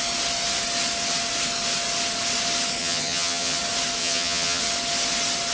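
Steady hiss with a constant mid-pitched whine under it, unchanging throughout: the background noise of the recording chain, with no distinct event.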